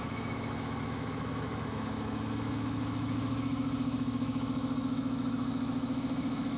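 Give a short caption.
Heavy tractor-trailer truck's diesel engine labouring at low revs up a steep climb under a full load.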